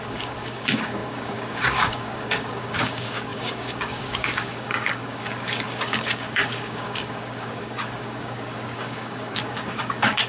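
Scattered light plastic clicks and taps as the small plastic parts of a dismantled toy car are handled and set down on a table, irregular and sparse, the sharpest about half a second in.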